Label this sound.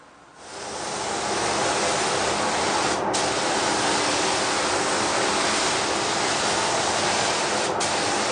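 spray gun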